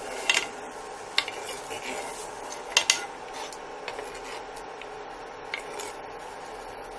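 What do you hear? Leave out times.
A cooking spoon knocking and scraping against a nonstick pan while chicken and potato pieces are stirred in boiling water: scattered sharp clinks.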